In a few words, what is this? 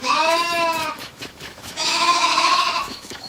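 lamb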